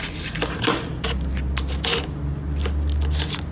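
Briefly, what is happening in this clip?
Blue painter's tape crinkling and rustling as it is pressed over a small metal fitting block and punctured with the point of a self-tapping screw, with scattered sharp clicks.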